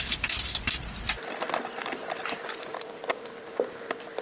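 Scattered small clicks and taps of electrical wires being handled at a metal junction box, with wire strippers worked on a wire near the end. A low background hum stops about one and a half seconds in.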